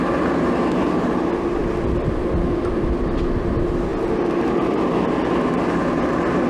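Forge running steadily: a constant rushing noise with a steady hum under it, as the forge heats the steel.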